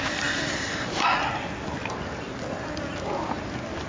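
Wood campfire burning with a low crackle, a brief hiss early, and one loud sharp crack about a second in.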